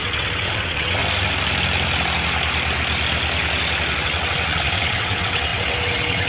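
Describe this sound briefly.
New Holland tractor's diesel engine running hard under heavy load, hauling a trailer piled with sugarcane.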